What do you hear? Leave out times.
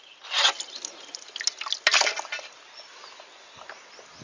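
Water splashing and trickling in a steel basin as skinned rabbit carcasses are washed by hand and lifted out dripping.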